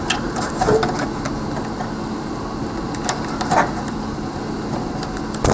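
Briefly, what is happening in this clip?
Small plastic wire connectors being handled and pushed onto a flat-screen TV's circuit board: scattered light clicks and taps.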